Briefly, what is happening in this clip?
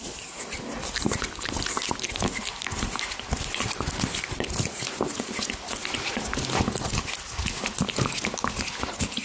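Close-miked ASMR hand sounds.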